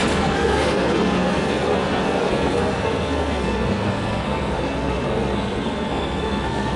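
Articulated trolleybus pulling in and standing at a stop: a steady electric hum with faint high tones held over street noise. Another vehicle passes close in the first second, and the sound eases slowly after that.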